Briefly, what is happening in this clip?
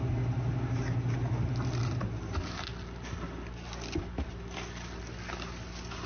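Cardboard box flaps and bubble-wrap packing being handled and pulled back: rustling and crinkling with a few sharp scrapes and clicks.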